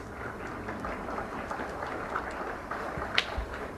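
Light, scattered applause in a hall following a player's introduction, with a sharper click about three and a half seconds in.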